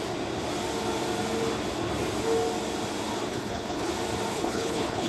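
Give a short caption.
Large-format flex banner printer running, its print-head carriage shuttling back and forth across the banner.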